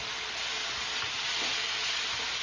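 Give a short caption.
Chopped bacon sizzling as it fries in a hot, dry non-stick pan, with a few sharp pops from the fat.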